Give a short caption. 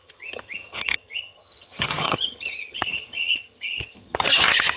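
Small birds chirping: runs of short, high, repeated chirps and some quick up-and-down notes.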